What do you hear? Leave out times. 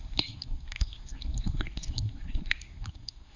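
Fingers massaging oily makeup-removing balm over a silicone mannequin face, making dense, irregular, sticky wet clicks and squishes.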